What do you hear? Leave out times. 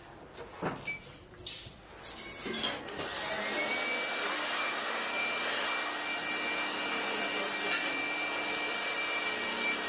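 A few knocks and scrapes.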